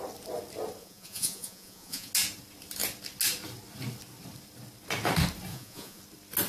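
Scattered sharp clicks and snaps of yellow-handled wire strippers working on wire ends, with a louder knock and low thud about five seconds in as the tool is laid down on the battery box.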